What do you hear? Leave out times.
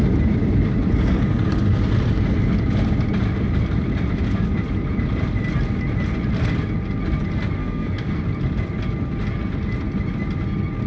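A jet airliner on its landing roll, heard from inside the cabin.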